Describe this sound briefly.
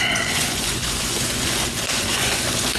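Plastic bubble wrap being handled and unfolded by hand.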